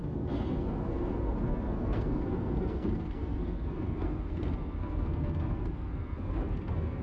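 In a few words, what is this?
amusement ride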